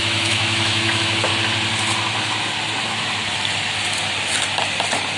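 Cats scrambling and playing around a plastic basket on a tiled floor: a few soft taps and scuffs near the end over a steady low hum and hiss.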